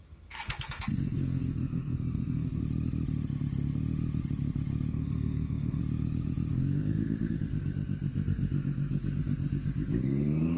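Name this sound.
motorcycle exhaust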